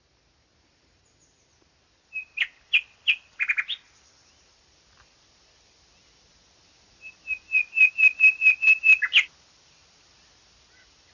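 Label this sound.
bird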